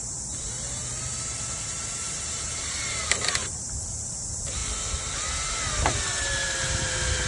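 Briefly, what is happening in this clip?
Cordless drill driving screws through bamboo into the raft platform in three runs.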